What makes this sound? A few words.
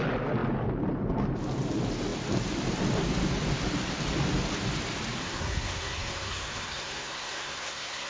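thunderstorm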